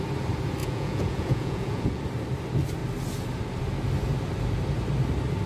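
Steady low engine and road rumble of a car driving slowly, heard from inside the cabin.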